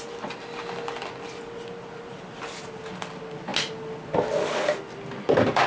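Cardboard board-game components being handled in and lifted out of their box: light rustling and sliding of card, a sharp tap about three and a half seconds in, and a quick flurry of knocks near the end as a board is set down on the table.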